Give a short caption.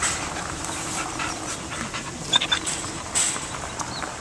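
Two dogs panting as they play together, with a few short scuffs and clicks.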